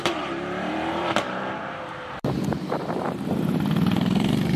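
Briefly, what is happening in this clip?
Sports car engines revving and accelerating away, one car after another. Several rises in engine pitch are heard as the cars pull off.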